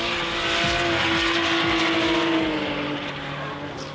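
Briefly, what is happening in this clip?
BMW 2002 drift car sliding with its engine held at high revs and its tyres squealing.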